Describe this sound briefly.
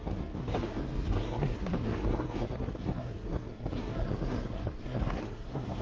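Wind buffeting the microphone on a boat at sea.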